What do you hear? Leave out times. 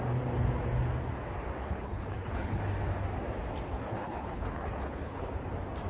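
City street traffic noise with a low steady rumble; a motor vehicle passes close by.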